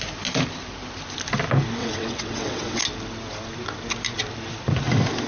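Scattered small clicks and taps as a replacement smartphone display module and the phone's frame are handled on a workbench.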